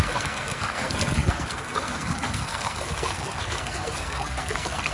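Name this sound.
trickling water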